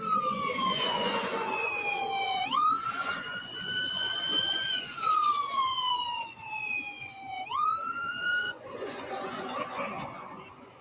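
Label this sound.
police siren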